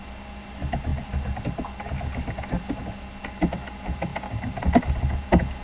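A sharp knock as a hand handles the webcam, then irregular clicks and knocks with low thumps from hands handling things close to the microphone.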